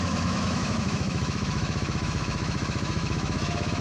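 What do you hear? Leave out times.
Heavy diesel engine idling steadily.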